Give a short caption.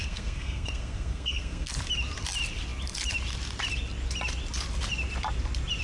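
Machete chopping into short lengths of branch wood: sharp chops at irregular intervals. A high chirping call repeats over and over behind it.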